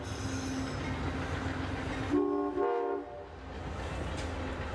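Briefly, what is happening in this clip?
Amtrak passenger train passing at speed.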